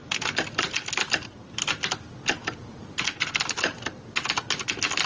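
Computer keyboard typing: quick key clicks in runs, with two short pauses, stopping shortly before the end.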